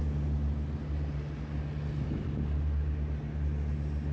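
Pontoon boat's motor running steadily at low speed, an even low rumble.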